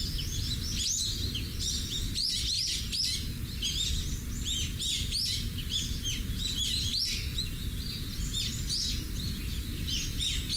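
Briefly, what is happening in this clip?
Many small birds chirping and calling continuously in quick, overlapping notes, over a low steady rumble.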